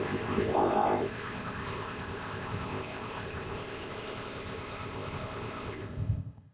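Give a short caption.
Kenwood Blend-Xtract jug blender running steadily as it purées strawberries, watermelon and milk into a smoothie.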